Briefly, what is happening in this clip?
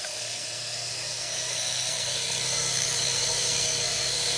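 Electric motor belt-driving a Jawa/ČZ motorcycle dynamo on a test bench, running steadily with a hum and a whine.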